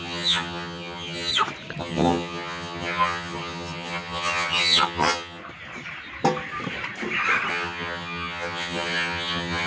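Kampung chickens clucking, with several sharp, high squawks that fall in pitch, the loudest about four and a half seconds in, and a single sharp knock about six seconds in.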